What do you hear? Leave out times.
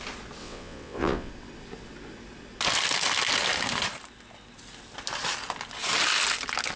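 Stovetop cooking of tteokbokki and ramen.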